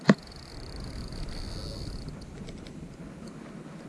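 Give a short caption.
Handling noise from a spinning rod and reel.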